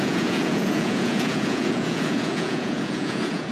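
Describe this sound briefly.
R188 subway train running away along the elevated track.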